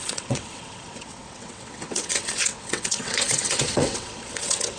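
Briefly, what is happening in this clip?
Plastic film membrane crinkling and crackling as it is stretched taut over the mouth of a small tin can.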